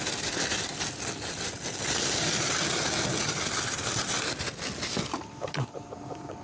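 Mesh fish bag rustling and crinkling close to the microphone as it is handled, loudest about two seconds in, then dying down near the end.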